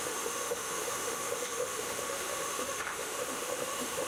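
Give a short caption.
KitchenAid stand mixer running steadily, its beater churning cream cheese cheesecake batter as the eggs are added. A constant motor hum and whine.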